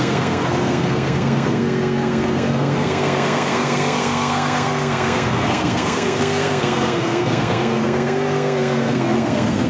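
Lifted mud trucks' engines running hard at high revs while plowing through a mud pit, the pitch dipping and climbing again a few times around the middle as the throttle is worked.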